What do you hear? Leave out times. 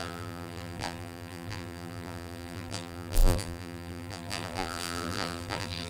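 Handling noise in a small room: a few scattered clicks and knocks.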